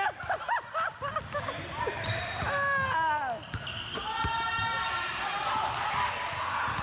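Basketball bouncing on a hardwood gym floor during a pickup game, with a sharp bounce about four and a half seconds in. Players shout and call out over it.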